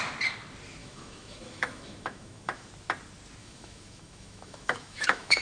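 Table tennis ball clicking: a few separate ticks of the ball in the quiet between points, then from about five seconds in a quick run of crisp hits as the serve is played and the ball strikes bats and table in a rally.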